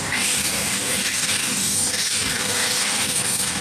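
Pressure-washer jet hissing as it sprays a motorcycle on a wash bay, swelling and easing in several surges about a second long, over a faint steady hum.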